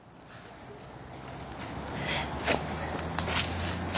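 Outdoor woodland sound fading in from silence and growing louder: footsteps rustling through dry leaves, with a few sharp snaps and a steady low hum underneath.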